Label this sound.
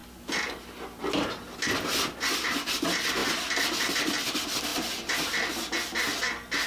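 rag rubbing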